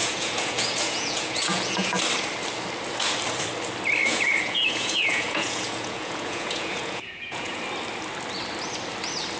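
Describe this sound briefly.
Okra and beef stew bubbling in a wok while a spoon stirs through it, scraping and tapping against the pan in scattered sharp clicks. Short high chirps come and go a few times over a steady background hiss.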